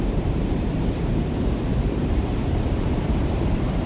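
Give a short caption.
Steady rushing noise of heavy ocean surf breaking on a beach, even and continuous with no distinct single wave crashes.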